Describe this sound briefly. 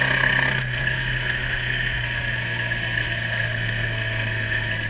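Radical race car's engine heard from the cockpit, running at moderate revs in sixth gear while the car slows. The engine note sinks slowly in pitch.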